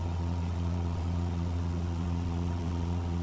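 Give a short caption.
Cessna 172's engine and propeller running steadily in flight, heard from inside the cockpit as an even drone.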